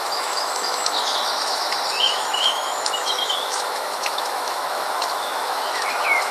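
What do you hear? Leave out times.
Water trickling steadily over the pebbles of a garden bowl fountain.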